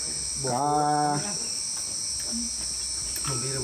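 A steady, high-pitched chorus of insects such as crickets runs under the scene, with a man's voice briefly about a second in and again just before the end.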